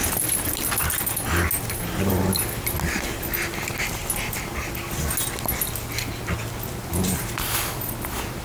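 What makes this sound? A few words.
dog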